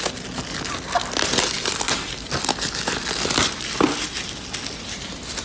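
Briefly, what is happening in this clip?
Plastic wrap being torn and crinkled off a trading-card hobby box.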